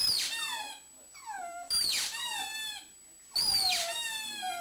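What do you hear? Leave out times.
Pug howling and whining, a string of high-pitched cries that each fall in pitch.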